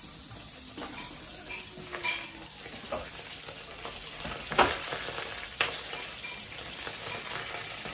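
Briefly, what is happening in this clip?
Butter and oil sizzling in stainless steel pans, with a silicone spatula stirring and knocking against the pan in scattered sharp clicks.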